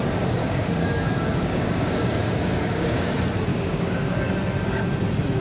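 Handheld gas blowtorch flame hissing steadily, cut off about three seconds in, leaving a steady low background hum.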